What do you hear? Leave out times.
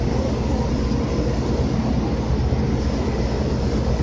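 Heavy machinery running with a steady low rumble and hum.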